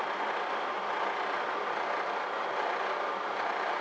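Heavy truck's diesel engine idling steadily, heard from inside the cab, as the air compressor builds brake air pressure past 90 psi.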